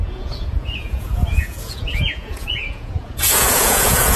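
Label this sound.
hose spray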